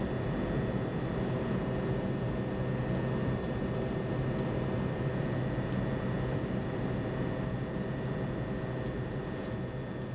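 Steady cockpit noise of a Boeing 737-200 in the climb: a rush of airflow over the flight deck mixed with the drone of its Pratt & Whitney JT8D turbofans and a few constant hums. It eases off slightly near the end.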